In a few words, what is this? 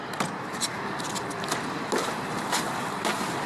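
outdoor ambience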